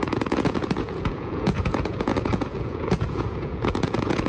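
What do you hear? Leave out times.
Fireworks display: a dense, continuous barrage of many rapid bangs and crackles with no let-up.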